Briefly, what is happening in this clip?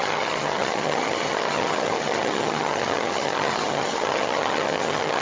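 Dozens of firework rockets shooting low along a street, a dense continuous hiss of burning propellant with several short falling whistles.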